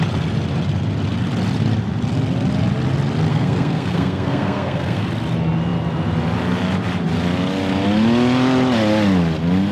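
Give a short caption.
Many demolition derby cars' engines running together and revving hard again and again as the cars spin and ram.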